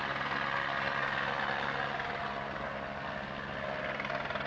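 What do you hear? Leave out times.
Helicopter rotor and turbine engine running steadily close by, a continuous low hum under the whirr of the blades.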